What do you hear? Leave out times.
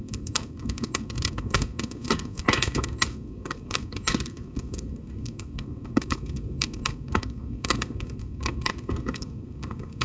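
Wood fire of split logs and green evergreen boughs crackling.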